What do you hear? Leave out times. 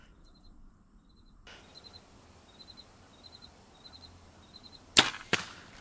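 Bow shot at a buck.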